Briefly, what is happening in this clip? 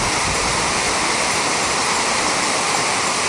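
Waterfall with three falls pouring over rock ledges: a steady, loud rush of falling water.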